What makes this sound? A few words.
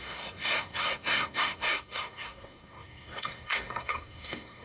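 wood knocking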